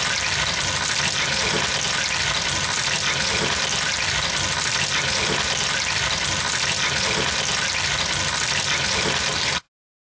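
Oil sizzling steadily as food deep-fries, with a faint tick about every two seconds, cutting off suddenly near the end.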